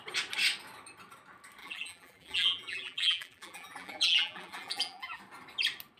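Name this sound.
budgerigar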